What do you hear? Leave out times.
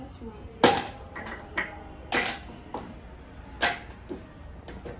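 Hollow plastic toy fruit clacking against a plastic pitcher and countertop in a string of sharp knocks.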